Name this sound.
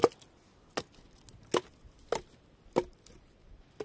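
hatchet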